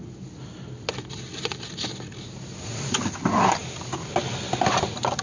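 Handling noise: scattered clicks, taps and rustles of a plastic box tray and a charging cable being handled, busier in the second half, with one sharp click about four seconds in.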